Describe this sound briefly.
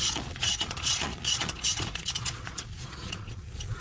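Hand ratchet with a 12 mm socket clicking in quick back-and-forth strokes as it backs out a bolt under the transmission.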